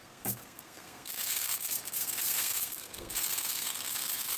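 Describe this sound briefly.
Aluminium foil crinkling and rustling in irregular bursts as it is pressed and wrapped by hand around potatoes.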